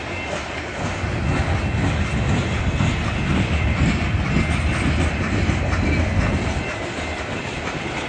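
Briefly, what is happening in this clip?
Freight cars of a manifest train rolling past: a steady rumble and clatter of steel wheels on rail joints.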